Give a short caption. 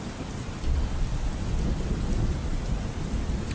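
Steady rain falling, with two low rolls of thunder.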